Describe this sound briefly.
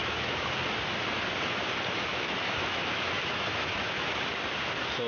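Steady rain falling on hard surfaces.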